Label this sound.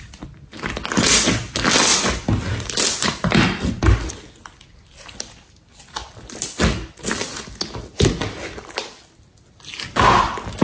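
slime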